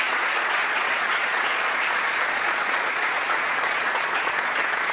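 Audience applauding: a steady round of dense clapping.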